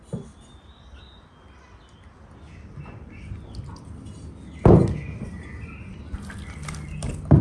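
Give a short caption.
A spoon clinking and scraping in a glass bowl as a filling is mixed.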